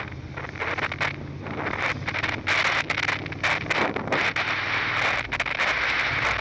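Wind buffeting the microphone of a motorcycle rider filtering past stopped traffic, in loud gusts over the steady low hum of the motorcycle's engine. Near the end the wind noise cuts off suddenly, leaving a muffled low sound.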